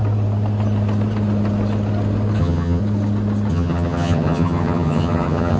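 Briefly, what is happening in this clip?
Komatsu D20 bulldozer's diesel engine running at a steady working pitch as it pushes dirt.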